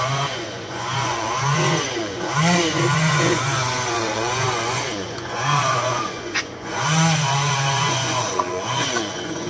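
Chainsaw running high in a tree, cutting branches, its engine pitch rising and falling again and again as the throttle and load change. A single sharp knock comes about six seconds in.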